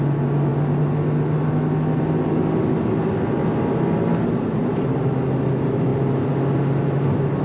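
Toyota GR Yaris's turbocharged 1.6-litre three-cylinder, with a Milltek exhaust, accelerating hard at high speed, heard inside the cabin. A steady engine drone over road and wind noise, still not super loud.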